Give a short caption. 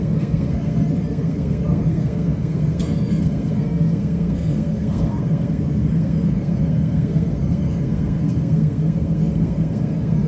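Electric inflation blower running steadily, filling an inflatable waterslide bounce house with air.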